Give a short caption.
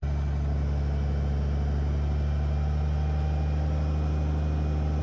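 Heavy farm machinery engines running steadily.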